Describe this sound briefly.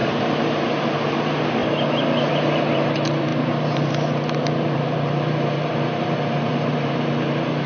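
Distant motorboat engine running steadily at speed, a level drone with a constant pitch, heard from high above the water.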